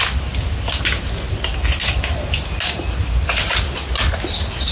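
A machete chops into a fibrous nipa palm flower stalk, followed by a few faint sharp snaps and cracks as the stalk is broken apart by hand.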